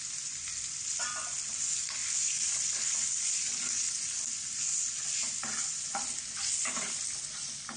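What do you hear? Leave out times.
Chopped onions sizzling in hot oil in a non-stick frying pan, with a steady hiss.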